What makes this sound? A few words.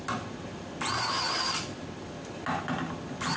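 electric screwdriver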